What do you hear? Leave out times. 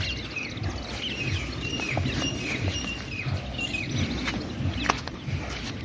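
Birds calling over and over in short, downward-sliding chirps, with a low pulsing rumble underneath and a few scuffs and knocks as the bulls' hooves kick through dry sand.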